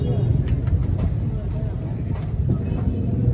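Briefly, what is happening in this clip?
Steady low rumble of road traffic with indistinct voices, and a few sharp clinks of steel utensils and bowls.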